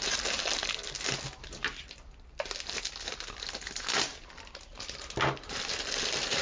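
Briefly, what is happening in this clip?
Thin clear plastic wrapping crinkling and crackling as hands pull it off a small boxed meter.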